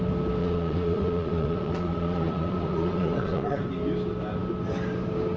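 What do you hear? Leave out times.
Kawasaki R110A subway train running on its route, heard from the front car.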